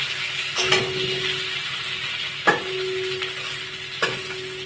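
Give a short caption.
Potato chunks dropped into hot oil in a steel wok: a sudden loud burst of sizzling that settles into steady frying. A few sharp knocks of stirring against the pan come through the sizzle later on.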